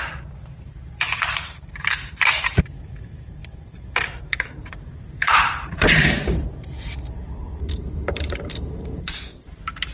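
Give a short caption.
Daisy 5501 Powerline CO2 blowback pistol being handled and loaded: scattered metal and plastic clicks and knocks from the CO2 cartridge, magazine and slide.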